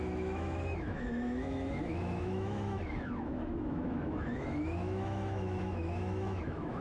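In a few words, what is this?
car engine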